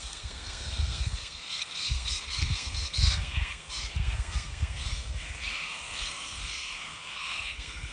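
Birds calling in the background over an uneven, low rumble on the microphone.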